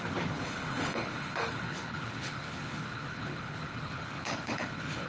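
Metal spatula knocking and scraping against an aluminium wok while snails simmering in coconut milk are stirred. There are a few sharp clinks about a second and one and a half seconds in, and a quick cluster of three about four and a half seconds in, over a steady low hiss from the simmering pot and gas burner.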